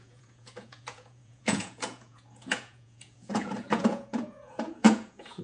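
Clicks and clacks of the metal toggle latches and bellows housing of a Dräger Fabius GS anesthesia machine being unclipped and lifted off: a few separate knocks, then a quick cluster, the sharpest about four and a half seconds in.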